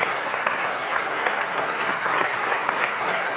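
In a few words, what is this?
applause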